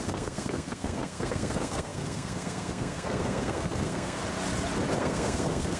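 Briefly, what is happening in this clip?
Wind buffeting the microphone over the steady hum of a following motorboat's engine, with water rushing.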